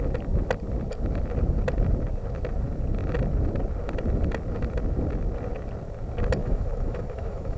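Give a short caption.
Wind rumbling over the microphone of a camera mounted on a bicycle climbing a road, with frequent small clicks and rattles from the moving bike.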